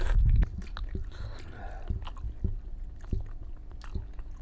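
A person slurping wide noodles from a bowl of noodle soup with one loud slurp at the start, then quieter chewing with small scattered clicks.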